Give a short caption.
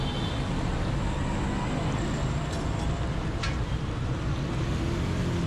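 Steady rumble of street traffic.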